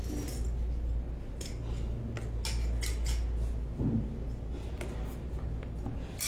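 Knitting needles working yarn: faint, scattered clicks and ticks, one sharper click near the end, over a low steady hum.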